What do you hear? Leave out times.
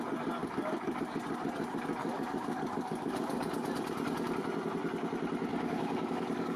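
A small engine running steadily with an even, rapid thumping beat.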